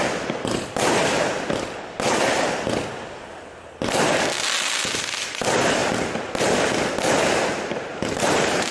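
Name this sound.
firework cake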